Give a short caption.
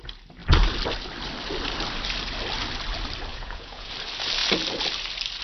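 A bucket of water dumped onto a truck windshield.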